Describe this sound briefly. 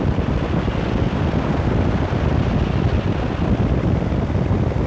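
Steady rush of wind and road noise from a moving vehicle, with wind buffeting the camcorder microphone.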